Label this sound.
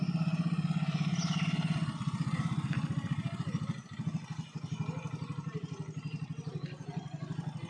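motorcycle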